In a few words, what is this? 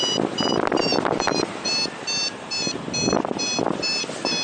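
variometer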